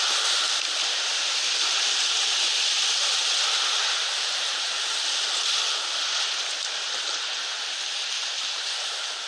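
Whitewater rapids rushing and splashing around an inflatable raft: a dense, steady rush that swells about two and a half seconds in and eases a little toward the end.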